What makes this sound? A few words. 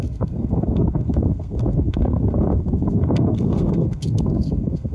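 microphone noise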